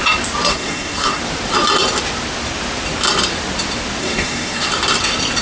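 Light, irregular clicks and taps of a stainless steel pin and mesh sieve being worked into a hole in a ceramic lid.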